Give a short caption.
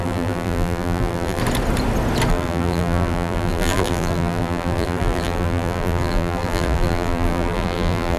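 Steady rush of wind and road noise with city street traffic, heard while riding a bicycle, with a few sharp ticks and rattles along the way.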